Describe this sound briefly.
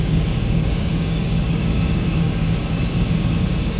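Robinson R66 turbine helicopter in cruising flight, heard from inside the cockpit: a loud, steady drone of rotor and turbine, with a strong low hum and thin, constant higher whines above it.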